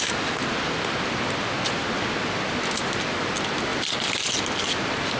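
A kitchen knife cutting and peeling a small onion held in the hand, in short crisp scraping strokes, once at the start and again about four seconds in. The knife is not very sharp, which makes the cutting hard going. A steady hiss runs underneath.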